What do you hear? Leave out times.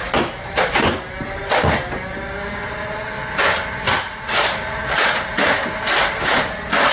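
Nerf foam-dart blasters being fired and cocked in a running dart fight.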